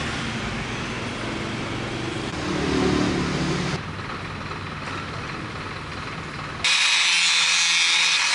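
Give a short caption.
Workshop power-tool work. Light clicks and knocks of hands handling a sheet-metal box and its wiring come first.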